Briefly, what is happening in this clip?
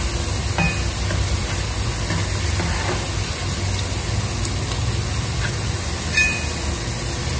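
Hash brown patties of grated potato frying in shallow oil in a non-stick pan: a steady sizzle, with a few light clicks as a spatula is slid under the patties.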